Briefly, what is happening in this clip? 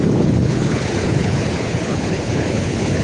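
Strong, high surf breaking against a concrete breakwater and rocks: a continuous rushing wash of water with no separate crashes standing out, and wind buffeting the microphone.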